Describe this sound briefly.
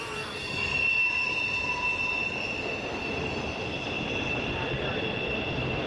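Autorack freight cars rolling past close by: a steady rumble and clatter of steel wheels on rail.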